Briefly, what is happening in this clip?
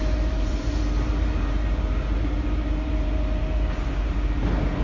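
Buckle machine's water-recycling unit running with a steady electric motor hum: a low drone with a steady mid-pitched tone over it. A few brief rustling scrapes as the plastic hoses are handled.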